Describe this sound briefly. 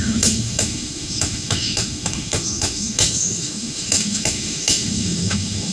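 Bolo knife chopping into a palm trunk.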